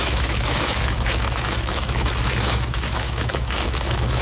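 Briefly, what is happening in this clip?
Clear plastic shrink wrap crinkling and tearing as it is pulled off a cardboard box by hand, a dense run of crackles throughout.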